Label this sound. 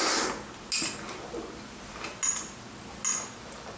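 noodle slurping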